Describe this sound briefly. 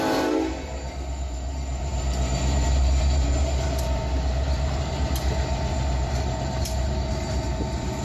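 Diesel locomotive engines rumbling at close range as a Ferromex EMD SD70ACe rolls past.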